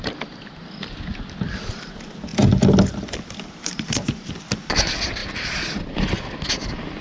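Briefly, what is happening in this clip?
Irregular knocks, taps and clatter against a fishing kayak.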